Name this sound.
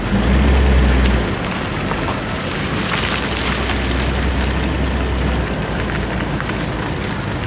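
car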